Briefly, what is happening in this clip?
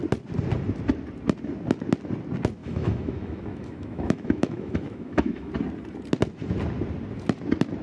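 Aerial firework shells bursting in a large display: dozens of sharp bangs in quick, irregular succession over a continuous rumble.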